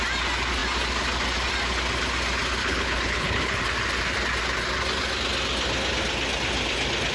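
Hino concrete mixer truck's diesel engine running steadily at idle, a low even rumble with no revving.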